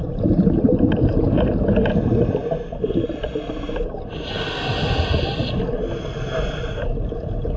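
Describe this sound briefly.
A scuba diver breathing through a regulator underwater: a hiss on each inhale.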